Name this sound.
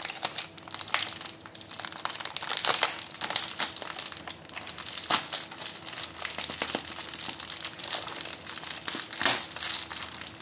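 foil mailer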